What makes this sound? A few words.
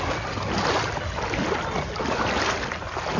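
water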